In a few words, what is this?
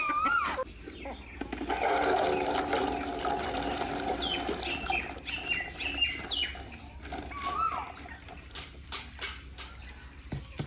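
water splashing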